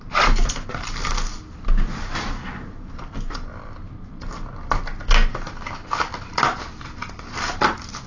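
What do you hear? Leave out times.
Foil trading-card packs of Upper Deck SP Game Used hockey being torn open and crinkled by hand, in a series of short rips and rustles.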